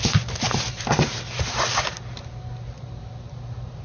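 Plastic vacuum-sealer bag being handled: a few brief rustles and light taps in the first two seconds, then faint background.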